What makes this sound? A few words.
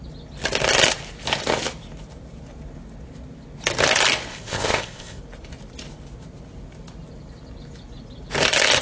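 playing cards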